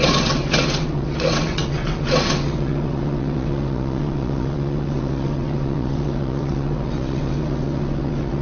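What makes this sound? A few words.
sewing machine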